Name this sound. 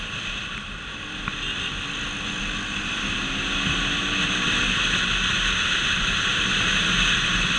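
motorcycle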